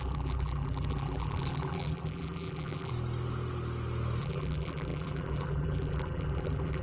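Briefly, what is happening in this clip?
Swaraj 735 FE tractor's three-cylinder diesel engine running steadily under load as its steel cage wheels churn a waterlogged paddy field into mud.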